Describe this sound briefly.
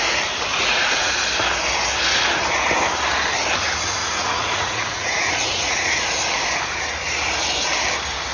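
A 1400-watt water-filter (aquafilter) canister vacuum cleaner running steadily while its floor nozzle is pushed over paving tiles, sucking up crumbs and debris; the pitch of the suction wavers a little as the nozzle moves back and forth.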